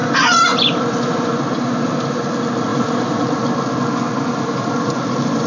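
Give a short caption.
A steady mechanical hum throughout.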